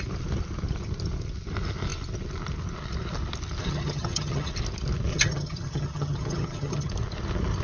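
Charcoal fire blazing in a barbecue grill, with scattered sharp crackles over a steady low rumble.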